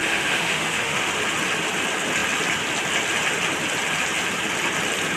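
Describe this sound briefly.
Heavy rain falling steadily, a continuous even hiss of a downpour.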